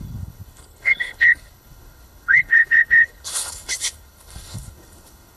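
A person whistling short notes at one steady pitch, plausibly to call a dog: a few quick pips, then about a second later a rising note and a run of four quick pips. Brief rustling follows.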